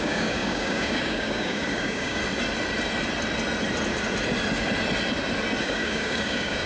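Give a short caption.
Freight train cars loaded with containers rolling steadily past at close range, giving a continuous rumble and clatter of steel wheels on rail. Over it runs a steady, high-pitched squeal from the wheels.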